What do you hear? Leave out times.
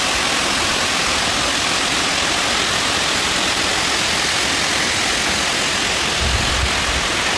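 Waterfall rushing.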